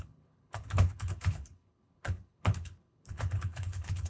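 Typing on a computer keyboard: a few scattered keystrokes, then a quick run of keys near the end.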